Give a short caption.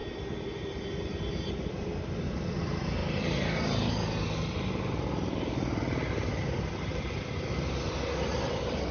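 Road traffic: cars, a van and motorcycles passing one after another, about five swells as they go by, over the steady low drone of a heavy diesel tipper truck's engine as it manoeuvres.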